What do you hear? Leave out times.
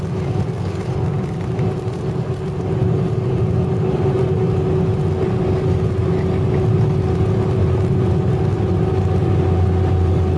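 Jet airliner cabin noise during the climb after takeoff: a steady engine drone over a deep rumble.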